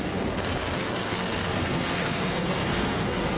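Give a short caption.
Camera drone's propellers and motors running, a steady buzzing hum heard from the drone's own onboard microphone.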